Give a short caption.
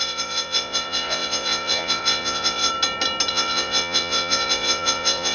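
Railroad crossing bell ringing in rapid, even strokes while the crossing lights flash and the gate arms lower.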